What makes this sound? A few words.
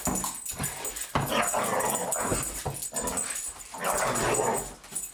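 dog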